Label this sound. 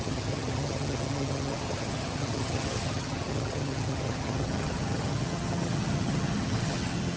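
fountain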